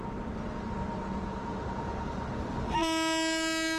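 An approaching train's steady rumble on the adjacent track, then about three seconds in the WAP-7 electric locomotive sounds its horn in one loud, steady blast.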